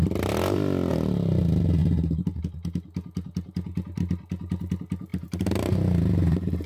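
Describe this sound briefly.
Motorcycle engine running through an Akrapovic-replica slip-on silencer with its dB killer removed, so the exhaust is unbaffled.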